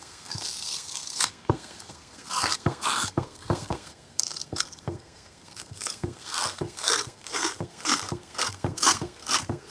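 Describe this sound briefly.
Raw beef liver being worked by hand on a wooden cutting board, its thin outer membrane peeled away.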